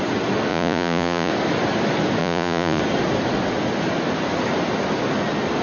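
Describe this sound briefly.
Steady rushing noise of ocean surf, even and unbroken.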